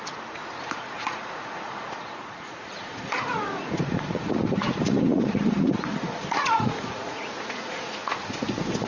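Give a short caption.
Tennis ball being hit back and forth on a hard court: sharp pops of racket strikes and ball bounces at irregular intervals, about a dozen in all.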